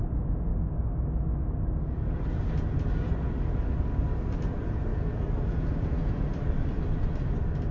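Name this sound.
rumble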